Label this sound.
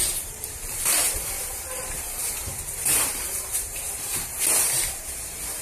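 boxing punches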